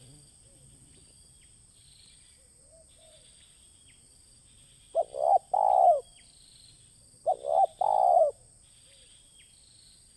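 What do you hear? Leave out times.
Spotted dove cooing.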